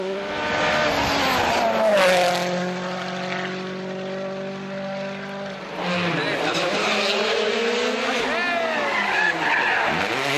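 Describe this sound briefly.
Rally cars at speed on a gravel stage, engines revving hard and repeatedly rising and falling in pitch through gear changes.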